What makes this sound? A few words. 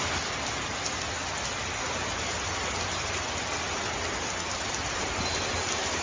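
rain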